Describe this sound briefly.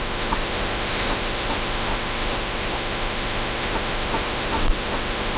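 Night chorus of frogs and insects calling at a waterhole over a steady hiss.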